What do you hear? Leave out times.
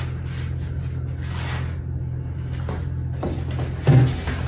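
Packing being handled in a plywood shipping crate as a metal laser column is lifted out.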